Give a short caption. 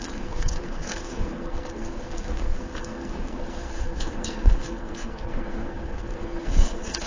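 Snap-off craft knife blade cutting and scoring along the edge of a thin wooden decking sheet on a cutting mat.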